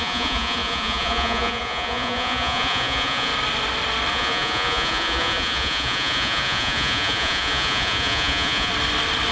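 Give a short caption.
Onboard sound of an open-cockpit race car at speed.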